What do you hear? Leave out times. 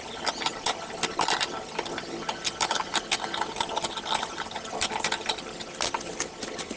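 Irregular light metallic clicks and clinks of a socket wrench working on an ATV wheel's lug nuts.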